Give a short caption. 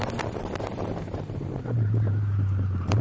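Honda S2000's inline-four VTEC engine heard from inside the open-top cockpit at track pace, its revs climbing hard and dropping back again and again as the car accelerates out of corners and slows for the next. Wind rushes through the open cabin.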